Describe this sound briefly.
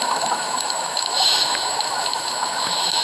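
Scuba regulator exhaust bubbles heard underwater through an action-camera housing: several bursts of exhaled bubbles rush out over a steady hiss, with scattered sharp clicks in between.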